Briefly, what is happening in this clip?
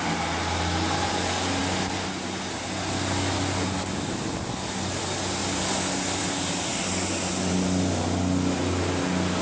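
Diesel multiple unit train departing: its underfloor diesel engine runs with a steady low hum while the carriages roll close past with a dense rumble of wheels.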